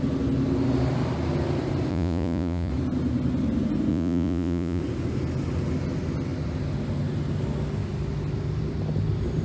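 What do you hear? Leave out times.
A line of Ford Mustangs and other Ford cars driving slowly past one after another, engines and exhausts running at low speed.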